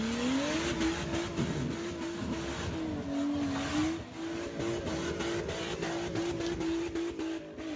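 Off-road 4x4's engine revving hard under load on a muddy climb. The revs rise over the first second, hold high with small dips, and drop near the end, over a steady hiss and many sharp clicks from tyres churning mud and stones.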